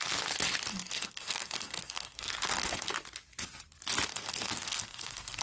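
Clear plastic packaging crinkling and crackling in the hands as a pouch is opened and the small zip-lock bags of diamond-painting drills inside are pulled out and sorted. There is a sharper crackle about half a second in.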